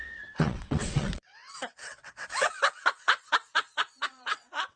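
A hose spray nozzle spraying water cuts off sharply after about a second and a half. Then comes a quick run of short, pitched vocal calls, about four a second, each bending up and down in pitch.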